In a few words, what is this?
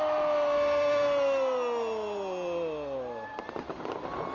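fireworks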